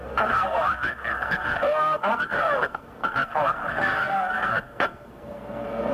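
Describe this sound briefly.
Old 1970s fire-department two-way radio traffic: thin, narrow-band, hard-to-make-out voices over the channel.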